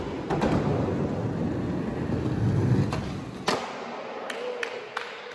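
Skateboard wheels rolling with a loud rumble, broken by sharp clacks of the board, the loudest a little before four seconds in. After that comes quieter rolling with a few lighter clicks.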